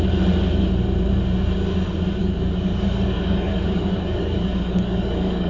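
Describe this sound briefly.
Rescue helicopter running on a rooftop helipad, its turbine engines and turning rotors giving a steady low rumble and hum, heard through a window.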